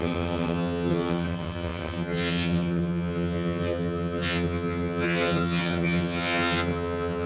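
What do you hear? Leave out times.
Flatbed tow truck's engine running steadily while cars are winched and loaded.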